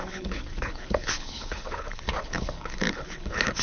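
Felt-tip pen writing on paper in a series of short scratchy strokes, a few of them louder near the end.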